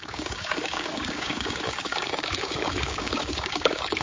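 Shallow stream water flowing and trickling steadily, a dense rushing with many small splashy ticks, starting abruptly just after the opening.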